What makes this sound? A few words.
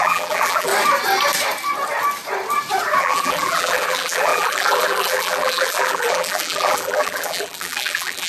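dog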